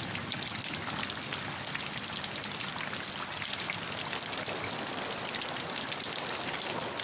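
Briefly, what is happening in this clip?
Steady rain falling: a dense patter of individual drop ticks over an even hiss.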